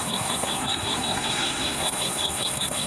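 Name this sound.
insects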